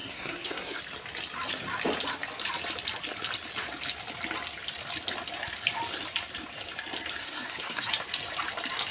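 Water trickling and splashing steadily, a faint running-water sound made up of many small irregular splashes.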